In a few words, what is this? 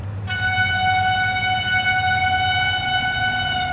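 train horn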